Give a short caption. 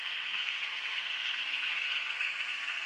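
HO-scale Atlas Alco RS-11 model diesel running with a train of cars: a steady clatter and rattle of wheels and gears on the track, over the diesel sound played by its TCS WOW sound decoder.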